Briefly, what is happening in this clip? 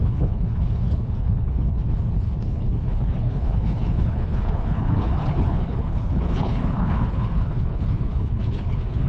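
Wind buffeting the microphone of a camera on a moving bicycle, a steady low rumble.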